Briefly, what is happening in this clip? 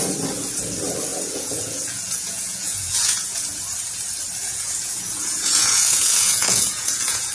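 Sprouted, peeled bitter field beans (val) sizzling in hot oil with onion and green chutney in a steel kadhai.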